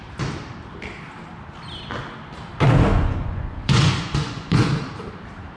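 Basketball bouncing on a concrete floor: a few faint knocks, then three loud bounces about a second apart that come closer together, each with a short echo off the brick walls and roof.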